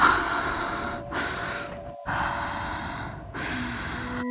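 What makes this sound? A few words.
breathing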